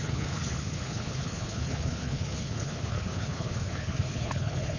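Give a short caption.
Steady low rumbling outdoor background noise with a few faint ticks and no clear animal calls.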